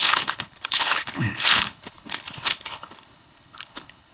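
Foil Pokémon booster pack wrapper being torn open and crinkled by hand: a run of sharp crackling rips, loudest a little before halfway, dying away to a few faint clicks after about three seconds.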